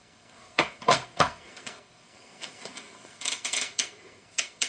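Sharp clicks and knocks of a mains plug and leads being handled and plugged in to power the floodlight: three knocks about a second in, a quick run of clicks around three and a half seconds in, and two more near the end.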